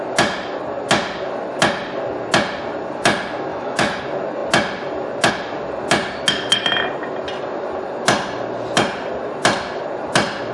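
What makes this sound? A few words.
hammer on anvil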